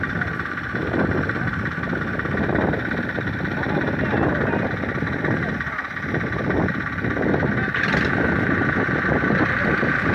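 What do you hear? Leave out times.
Tafe 45DI tractor's diesel engine idling steadily.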